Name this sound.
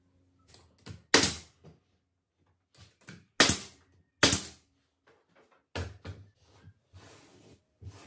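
nail gun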